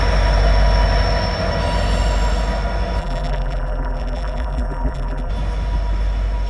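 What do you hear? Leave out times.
Norfolk Southern freight train passing.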